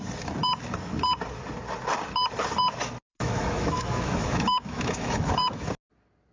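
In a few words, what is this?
barcode scanner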